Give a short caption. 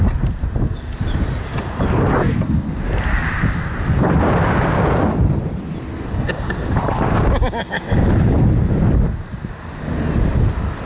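Wind rushing over the microphone of a camera mounted on a swinging, bouncing Slingshot reverse-bungee ride capsule.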